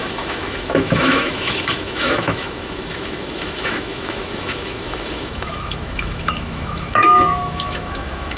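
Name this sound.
kitchen utensils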